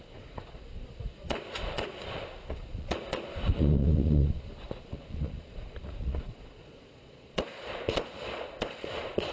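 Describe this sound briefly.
Handgun shots fired in quick pairs and short strings from the shooter's own pistol during a timed IPSC course of fire, about thirty in all.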